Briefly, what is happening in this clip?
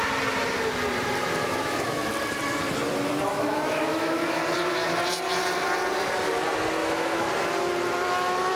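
Race motorcycle engines at high revs in a close pack.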